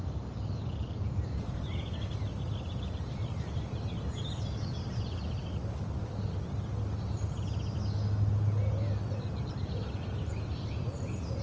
This is the beautiful sound of a field of sheep, first thing in the morning. There are ewes and lambs together, and many birds in the woodland area beside them. At 9am, it's beautifully peaceful here and you can hear the skylarks who live on this organic farm in harmony with their sheep buddies.
Reading, UK, 1 May 2017, 08:43